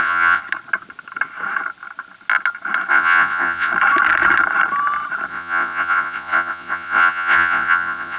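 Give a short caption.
Wind and airflow on the microphone of a hang glider, with light clicks and rattles from its frame and sail over a steady high-pitched hum.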